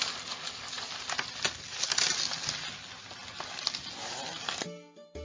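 Plastic wrapping crinkling and crackling, with scattered sharp clicks, as a cat thrashes about inside a sleeve of it. About four and a half seconds in it cuts to a keyboard tune with a pulsing bass.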